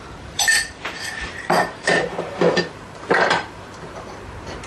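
A metal spoon clinking against a glass sugar jar and a ceramic bowl as sugar is spooned out and the spoon is set down. There are about six sharp clinks spread over three seconds.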